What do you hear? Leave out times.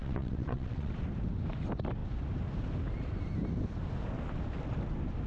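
Wind rushing over a helmet-camera microphone on a downhill mountain bike at speed, mixed with the rumble of tyres over loose dirt and stones. A few sharp knocks and clatters from the bike over rough ground.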